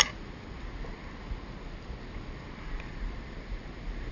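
One sharp shot from an airsoft electric rifle right at the start, then faint, steady outdoor background noise with a low wind rumble.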